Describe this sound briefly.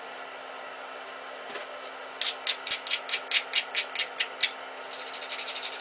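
Hand work with a small tool or part.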